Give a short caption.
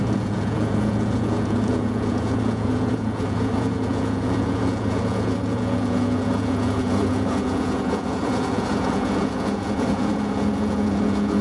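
Small Plymouth switcher locomotive's engine running under way as the train rolls slowly along the track, the engine pitch slowly rising and falling.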